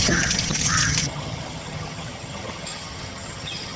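Sharp pops of a wood fire for about the first second, with a couple of short bird calls. Then it drops to a quieter open-air background with a few faint, high bird chirps.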